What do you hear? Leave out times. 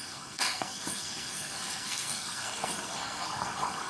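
Plastic cups and a lemonade pitcher handled on a plastic table.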